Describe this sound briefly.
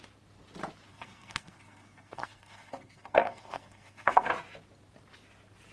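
Small pointed hand tool scraping and picking inside a hole in a thin plywood plate on a balsa wing. Irregular light clicks and ticks.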